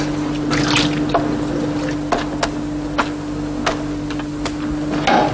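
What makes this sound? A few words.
clicks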